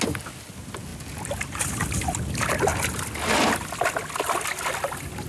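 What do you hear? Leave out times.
A hooked smallmouth bass thrashing and splashing at the water's surface beside a small boat during the fight.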